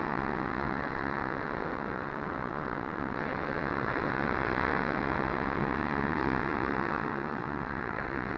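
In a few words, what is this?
ocean surf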